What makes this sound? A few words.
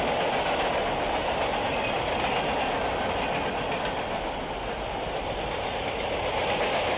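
freight train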